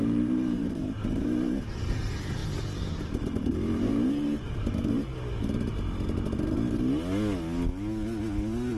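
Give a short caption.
Off-road dirt bike engine being ridden hard along a trail, its revs rising and falling constantly with throttle and gear changes, with some clatter.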